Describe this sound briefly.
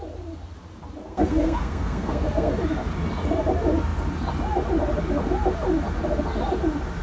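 Young homing pigeons cooing, several birds' low, repeated coos overlapping.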